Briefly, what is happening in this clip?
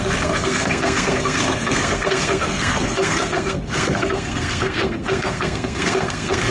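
Hand spiralizer cutting a yellow squash into noodles.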